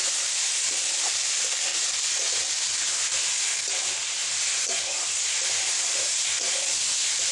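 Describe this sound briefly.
Potato sticks and jackfruit seeds sizzling in hot oil in a metal karahi, stirred with a spatula that scrapes the pan now and then.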